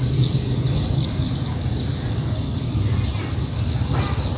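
Steady high-pitched insect chirring, with a low steady hum underneath.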